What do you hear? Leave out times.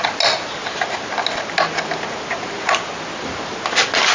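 Scattered small clicks, taps and light rattles of hands fitting a motorcycle headlight unit back into its housing, coming in irregular clusters with short pauses between.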